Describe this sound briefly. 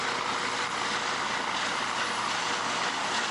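Eurocopter EC155B helicopter on its landing approach and in a low hover: the steady noise of its twin turbine engines, five-blade main rotor and Fenestron ducted tail rotor, growing slowly louder as it comes in close.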